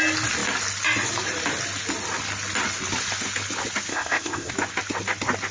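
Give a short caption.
Peeled garlic cloves frying in hot oil in a wok-style pan, sizzling and crackling loudly while a metal spoon stirs and scrapes them.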